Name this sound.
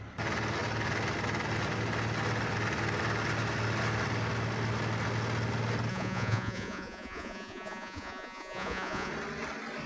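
tractor engine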